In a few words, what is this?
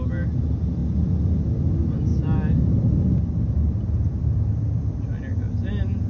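engine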